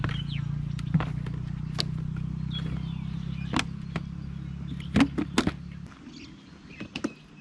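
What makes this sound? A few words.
engine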